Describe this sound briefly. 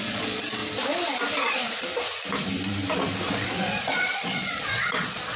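Tomatoes and onions sizzling in hot oil in a pressure-cooker pot while a perforated metal skimmer stirs them. The spoon scrapes and clicks sharply against the pot at irregular moments.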